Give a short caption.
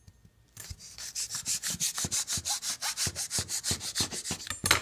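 Kitchen knife sawing back and forth through a layer of grapes held between two plastic lids, the blade rasping against the lid rims.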